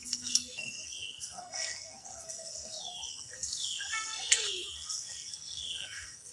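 Birds calling in short, falling chirps over a steady high-pitched hiss.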